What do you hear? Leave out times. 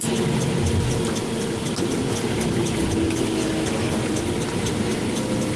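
Solder melting onto a wire splice under a soldering iron: faint, irregular ticks and crackles of the flux.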